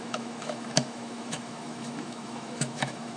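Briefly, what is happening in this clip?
LEGO plastic pieces clicking and rubbing as they are handled and pressed onto a small brick-built Batmobile.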